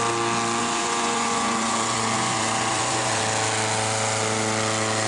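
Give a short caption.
Red International pulling tractor's diesel engine running flat out under heavy load as it drags a weight-transfer sled, holding a loud, steady note that wavers slightly in pitch.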